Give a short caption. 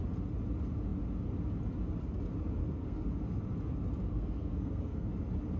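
Steady cabin noise inside an Airbus A319 airliner: an even, low rumble of engines and airflow with no change in level.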